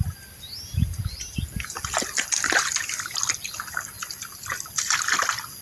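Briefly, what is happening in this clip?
Wet mud and water squelching and splashing in irregular clusters of short smacks as rice seedlings are pushed by hand into a flooded paddy.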